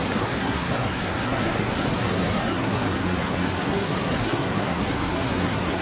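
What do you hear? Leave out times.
Ocean surf on a beach: a steady, even wash of noise with no separate wave crashes standing out.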